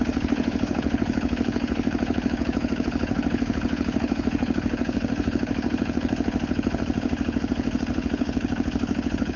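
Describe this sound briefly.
Small engine running steadily at a constant speed, powering the well-drilling rig as it circulates muddy water down the borehole.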